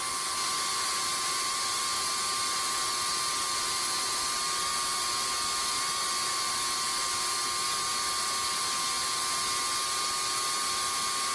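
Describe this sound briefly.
FPV drone's brushless motors and propellers whining steadily in flight, heard through the onboard camera's microphone. The pitch holds nearly level with only slight wobbles as the throttle changes.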